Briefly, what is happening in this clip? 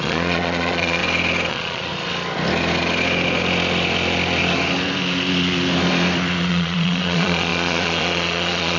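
A few clicks and rattles while the pocket bike is being started.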